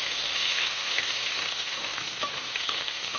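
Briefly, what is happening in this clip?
Hot cooking oil sizzling in a pan as ingredients go in, with stirring and small clicks of a spoon in the pan.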